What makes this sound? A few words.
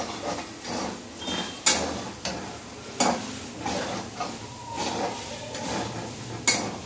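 stirring pan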